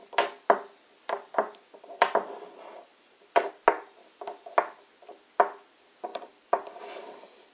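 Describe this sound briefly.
Thick copper tube and rare earth magnet knocking and sliding on a wooden tabletop: a run of irregular sharp knocks, each with a short ring, and a couple of brief scrapes.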